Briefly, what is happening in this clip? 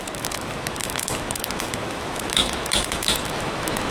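Wood fire crackling, with irregular sharp pops and snaps from the burning logs.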